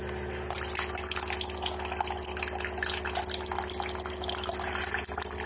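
RO water purifier running: the booster pump gives a steady hum while the first purified water from a newly fitted Filmax 80 membrane trickles and splashes out with irregular drips.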